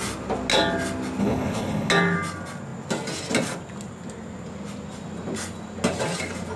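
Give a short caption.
A ladle stirring chicken bones being blanched in boiling water in a stainless steel pot, knocking against the pot's side now and then: about five sharp clinks that ring briefly.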